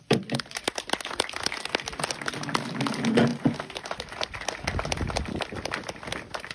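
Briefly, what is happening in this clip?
Audience applauding.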